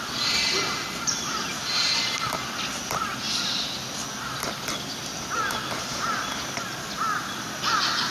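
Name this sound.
bird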